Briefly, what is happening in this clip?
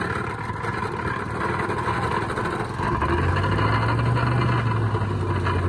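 Honda petrol engine of a wacker plate (vibrating plate compactor) running fast, the plate pounding and vibrating over gravel.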